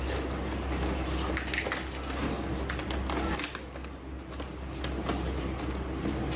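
Scattered light clicks, taps and scrapes of electrical wires being handled and pushed into a metal wall box, over a steady low hum.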